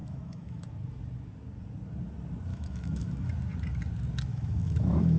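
Low rumble of road traffic that swells to its loudest about four and a half seconds in, with a few faint clicks.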